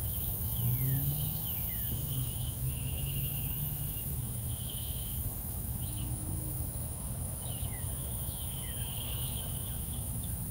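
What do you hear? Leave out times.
Outdoor insect and bird ambience.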